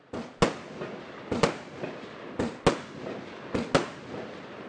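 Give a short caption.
Ardi Mad Fire Box, a 100-shot 30 mm firework cake, firing.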